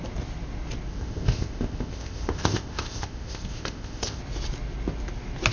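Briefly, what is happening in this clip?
A stack of trading cards being flipped through by hand, cards slipping and flicking against one another in quiet, scattered clicks.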